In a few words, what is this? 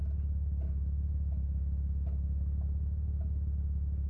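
jeep engine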